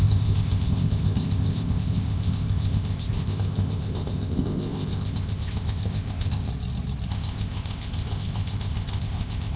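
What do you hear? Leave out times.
1993 Chevy K1500's carbureted engine running at a steady idle of about 800 RPM on its new shorty spark plugs and plug wires. The idle is not quite smooth, which the owner puts down to the cam.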